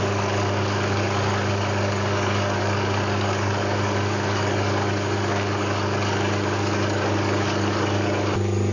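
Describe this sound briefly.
Milling machine spindle motor switched on and running steadily while a small twist drill drills holes in an aluminium part.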